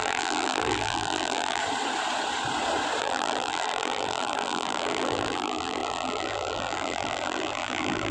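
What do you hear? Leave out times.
A bus engine running as a medium-size bus drives slowly up a ferry's steel loading ramp, over a steady even wash of noise.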